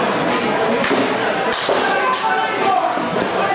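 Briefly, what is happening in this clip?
Rapier blades clicking against each other and swishing in a fencing bout, a string of sharp irregular strikes over the chatter of a crowd in a large hall.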